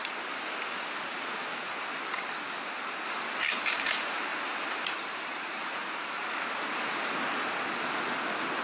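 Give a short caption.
Sharp, irregular wooden knocks as a chunk of wood is used as a mallet to strike sticks, about fifteen blows with pauses between, over a steady rush of surf.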